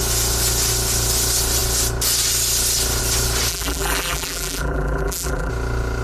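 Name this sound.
air blow gun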